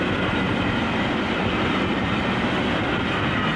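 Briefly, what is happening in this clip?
Passenger coaches of a steam-hauled express rolling past close by, with a steady rumble and clatter of wheels on the rails.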